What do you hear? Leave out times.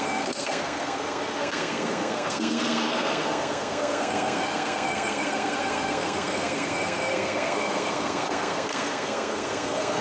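An automated pipe-storage system in a factory hall runs with a steady machine hum.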